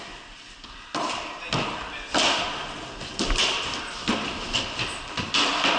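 Hockey sticks knocking against the ball, the concrete floor and each other during play around the net. A string of sharp clacks and thuds starts about half a second in, each with a short echo off the wooden walls.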